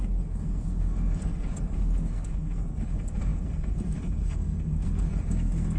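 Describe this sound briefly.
Inside a moving car: the engine running and the tyres rumbling over brick paving, a steady low drone whose pitch drifts gently up and down with speed.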